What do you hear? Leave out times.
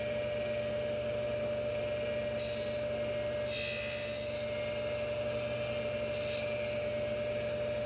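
Tool post grinder running with a steady motor whine while its wheel grinds the teeth of a horizontal milling cutter.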